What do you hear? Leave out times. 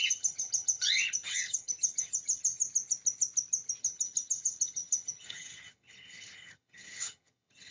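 Cockatiels chirping.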